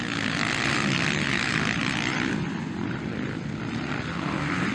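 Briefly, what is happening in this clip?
Several motocross dirt bikes racing past, their engines revving hard and falling off again and again as the riders accelerate and shift through the turns.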